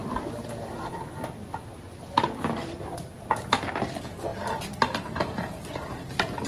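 Long-handled ladle stirring and scraping through wet rice in a large metal cooking pot (degh), with irregular sharp clinks and knocks of the ladle against the pot, the loudest about two and a half seconds in.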